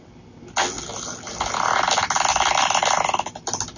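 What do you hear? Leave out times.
A series of fart noises: a few short ones.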